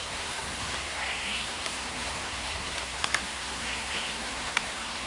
Morning in the mountains, Bird sounds, Traffic Sound, raindrop
Zoom H2n MS+XY
Puli Township, 水上巷